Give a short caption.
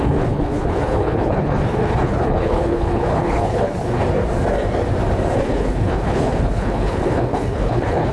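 Semboku 7020 series electric train running, heard from inside the passenger car.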